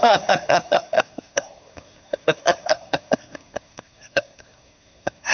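Laughter in short, breathy bursts that trail off, with a few more chuckles a few seconds later.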